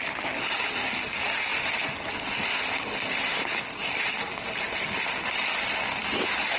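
Footsteps walking through dry fallen leaves, each step a crunching rustle at a steady walking pace, with a few sharp snaps of twigs underfoot.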